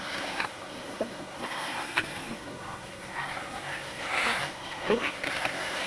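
Rake dragging through freshly mown grass: rustling, scraping strokes with a few light clicks, one longer swish about four seconds in.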